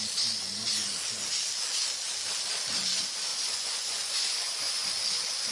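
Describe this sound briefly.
Vapor steam cleaner's nozzle blowing a steady high hiss of steam onto a desktop fan's wire grille, the hiss wavering slightly in strength.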